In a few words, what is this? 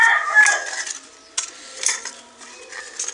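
rooster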